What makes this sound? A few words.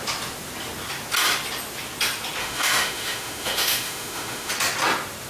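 handling noise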